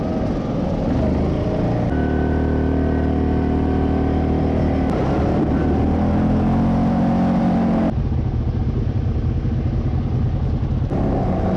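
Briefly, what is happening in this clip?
ATV engine running as the quad is ridden, its pitch rising and falling with throttle.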